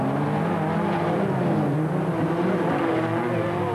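Engines of several folkrace cars racing past, revving up and down through the gears, their pitches overlapping.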